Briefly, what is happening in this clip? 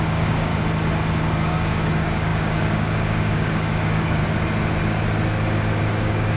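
Light aircraft's piston engine and propeller droning steadily in cruise, heard from inside the cockpit.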